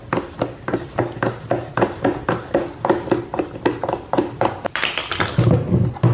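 Screwdriver clicking in quick, regular strokes, about four a second, as it backs out the screw that holds the mass airflow sensor in a plastic airbox. Near the end there is a rougher rustle and knock as the plastic airbox is handled.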